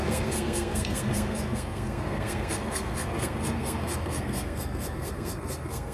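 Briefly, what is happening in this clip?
Soft graphite pencil scratching on drawing paper in quick, repeated back-and-forth shading strokes.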